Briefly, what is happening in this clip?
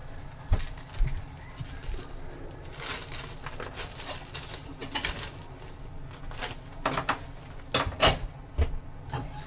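Irregular clinks and clatter of kitchen dishes and utensils being handled.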